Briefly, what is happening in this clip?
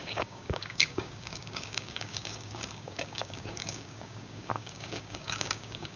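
Close-up chewing and crunching of bone-in yangnyeom (sweet-spicy sauced) fried chicken.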